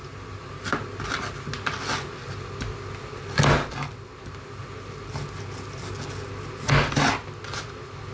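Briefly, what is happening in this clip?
Chef's knife chopping vegetables on a plastic chopping board.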